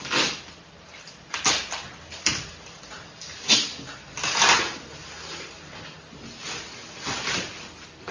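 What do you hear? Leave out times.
Plastic stretch wrap on a shipping crate crinkling and tearing as it is cut with a box cutter and pulled away by hand, in a string of short rustling bursts.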